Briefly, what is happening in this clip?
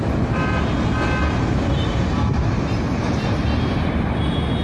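Steady rumble of city road traffic, with several short horn toots scattered through it.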